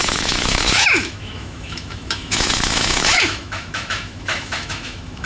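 Pneumatic impact wrench loosening the front wheel nuts: two rattling bursts of about a second each, the second about two and a half seconds in, each ending in a falling whine as the air motor spins down.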